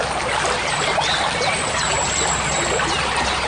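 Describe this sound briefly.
Copic marker nib scratching across paper in many short shading strokes, making a continuous dry scratchy hiss.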